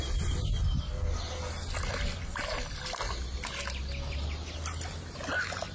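Hooked trout splashing and thrashing at the water's surface as it is played in on the line, with short irregular sloshes of water.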